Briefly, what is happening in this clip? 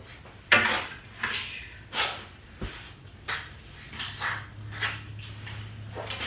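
Scattered knocks, clunks and rattles of objects being moved and handled out of sight, coming at irregular moments.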